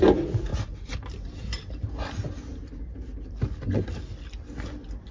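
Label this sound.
ratchet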